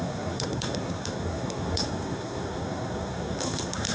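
A handful of short, sharp clicks and crinkles from a thin clear plastic card sleeve being handled as a trading card is slid into it. The clicks are clustered in the first couple of seconds, with a few more near the end.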